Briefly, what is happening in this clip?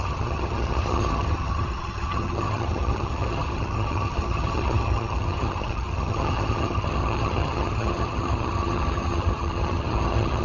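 Wind buffeting the microphone of a moving motorcycle, a heavy rumble that rises and falls, with engine and road noise underneath.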